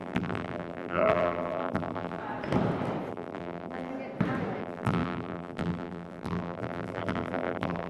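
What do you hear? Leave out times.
Basketball bouncing on a hardwood gym floor during a game, a series of irregular sharp thuds, with voices of players and spectators calling out.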